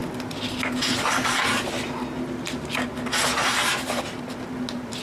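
Paper pages of a softcover coloring book being turned by hand: a string of soft paper swishes and rustles, several page turns a second or so apart.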